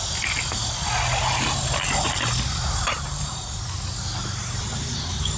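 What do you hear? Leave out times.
Beer brat sizzling on a lit camp stove: a steady high sizzle, with a few sharp knocks.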